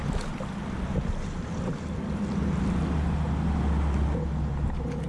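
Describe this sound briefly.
Wind buffeting the microphone of a kayak-mounted camera over the rush of river water around the boat.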